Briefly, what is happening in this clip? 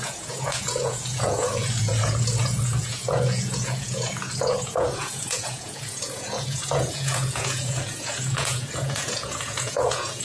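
Onions and garlic sizzling in oil in a nonstick frying pan, with a spatula scraping and tapping against the pan as they are stirred.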